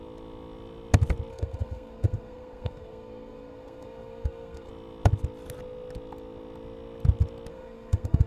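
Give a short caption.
Scattered clicks and key taps from a computer keyboard and mouse while an equation is being edited.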